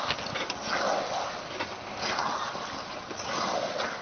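Long metal spatula stirring a thick meat-and-potato curry in a metal kadai, scraping against the pan with scattered small clicks.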